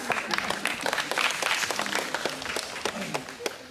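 Audience applauding, with some voices mixed in among the clapping; the clapping thins out near the end.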